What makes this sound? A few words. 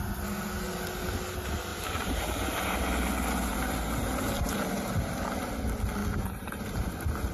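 car engine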